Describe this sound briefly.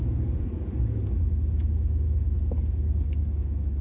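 Car engine and road noise heard from inside the cabin while driving.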